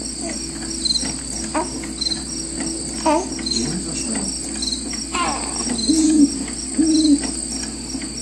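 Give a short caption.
Crickets chirping steadily in an even, repeating high-pitched pattern. A baby's short coos and fussing sounds break in over it several times, and they are the loudest sounds.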